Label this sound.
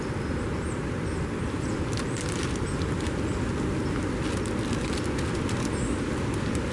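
bark handling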